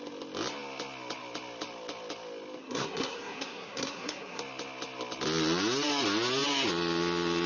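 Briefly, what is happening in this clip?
Yamaha Blaster's single-cylinder two-stroke engine revving up and dropping off again and again as the ATV is ridden on dirt, with a rapid ticking at lower revs.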